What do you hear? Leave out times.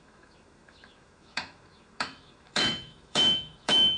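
Hand hammer striking a hot-cut chisel held on a red-hot mild-steel bar on the anvil, cutting into the bar.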